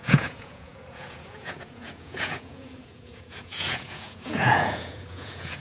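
Soft, scattered rustling and brushing of cotton cloths being lifted and shifted on top of a beehive, with a sharp click just after the start and a louder swish about four seconds in.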